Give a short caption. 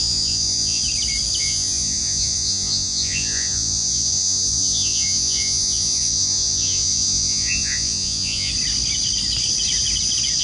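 Steady high-pitched drone of an insect chorus (crickets or cicadas), with many short, high chirping calls scattered over it and a low rumble underneath.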